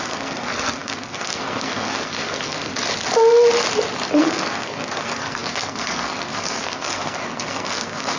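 Plastic clothing package crinkling and rustling as it is handled and opened by hand, with a short hummed note about three and a half seconds in.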